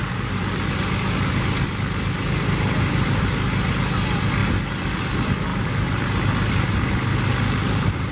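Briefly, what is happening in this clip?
Piston propeller aircraft engine running steadily: a North American T-28 Trojan's radial engine turning its propeller as it taxis.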